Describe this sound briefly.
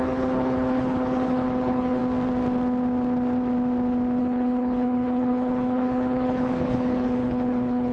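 Electric motor and propeller of a small foam RC plane, heard from the plane's own camera.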